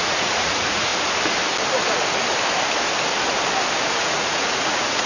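Steady rush of running water, an even, unbroken hiss.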